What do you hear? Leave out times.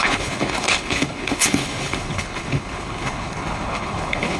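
Hands handling and turning a cardboard camera box: fingers tapping, gripping and sliding on the cardboard.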